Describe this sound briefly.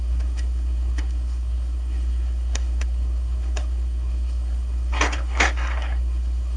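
Scattered light clicks and taps of small metal parts and a black plastic airsoft gearbox shell being handled.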